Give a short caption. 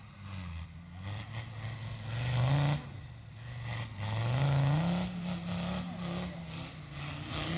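Off-road four-by-four's engine revved hard over and over, its pitch climbing and dropping with each surge of throttle while the vehicle works over rocky ground.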